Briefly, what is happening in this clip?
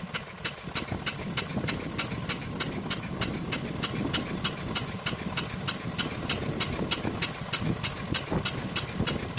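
The 16 hp gasoline engine of a 1907 Waterous horse-drawn fire engine running steadily.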